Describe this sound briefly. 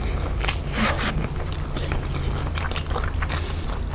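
A person eating chicken mansaf, chewing and biting close to the microphone, with irregular sharp mouth clicks.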